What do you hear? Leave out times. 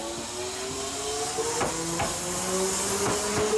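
Hiroden (Hiroshima Electric Railway) tram passing over a river bridge.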